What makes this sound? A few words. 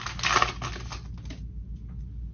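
booster pack wrapper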